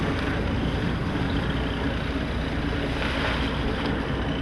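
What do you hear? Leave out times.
Steady rush of wind and choppy water around a boat under sail.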